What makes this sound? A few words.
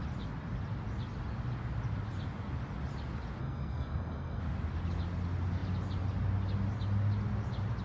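golf shot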